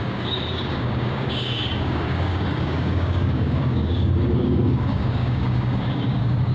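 Steady low mechanical rumble with a constant hum, growing somewhat louder about three seconds in, with a few brief high-pitched squeaks.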